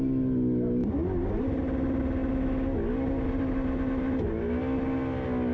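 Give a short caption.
Ferrari 488 Pista's twin-turbo V8 accelerating hard through the gears. Its pitch climbs.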